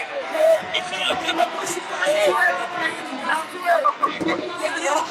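Overlapping shouting voices of coaches and spectators at a jiu-jitsu match, a crowd babble with no single clear speaker.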